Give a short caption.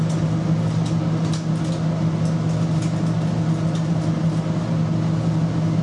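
Steady mechanical hum of kitchen machinery such as a ventilation fan or refrigeration unit, low-pitched and unchanging, with faint scattered clicks over it.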